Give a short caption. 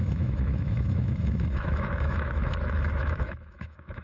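Longboard wheels rolling over coarse asphalt, picked up close by a camera mounted on the board: a loud, steady rumble.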